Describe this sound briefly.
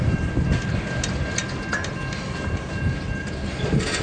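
Freight train wagons rolling past: a steady low rumble with irregular clattering knocks of wheels over the rail joints, and a thin steady high whine over the top.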